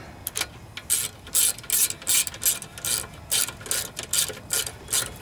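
Socket ratchet wrench clicking in quick back-and-forth strokes, about three clicks a second, as it turns a 3/8-inch carburetor mounting bolt on a Briggs and Stratton lawnmower engine.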